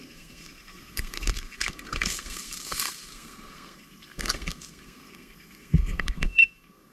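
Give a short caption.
Water sloshing and splashing in a few short bursts.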